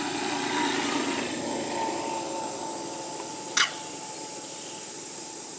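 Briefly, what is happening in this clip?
Steady outdoor background with a constant high thin hiss.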